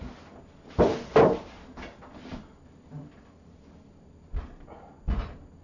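Fractal Design Define 7 steel computer case being handled: two loud clunks about a second in, then two dull thumps near the end as it is set down on the floor.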